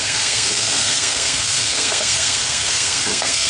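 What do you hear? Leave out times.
Boiled potatoes sizzling in hot oil as a lemon juice and sugar solution goes into the pan, stirred with a spatula.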